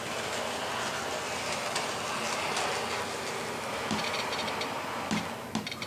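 HO scale model diesel locomotive running along the layout track at its top speed setting: a steady whir, with a few sharp clicks between about four and six seconds in.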